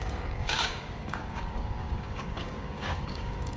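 A few short, sharp clicks and taps, the loudest about three quarters of a second in, over a low steady rumble.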